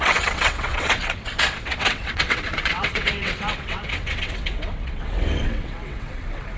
maybachufer, markt, eingang
09.09.2008 19:50
Wochenmarkt, Ein-/Ausgang Ost, Aufräumarbeiten, Ordner regelt Verkehr.
market entry east, cleanup, man regulates traffic
Berlin, 9 September